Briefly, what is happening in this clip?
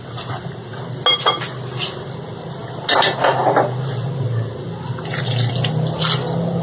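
Lukewarm water poured in a thin stream into flour in a glass mixing bowl, with a few sharp clinks of dishes against the glass.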